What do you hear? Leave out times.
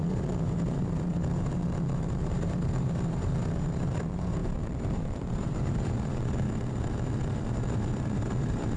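Simulated Boeing 777 engine and runway noise on the takeoff roll and climb-out: a loud, steady low rumble with a thin, steady high whine over it.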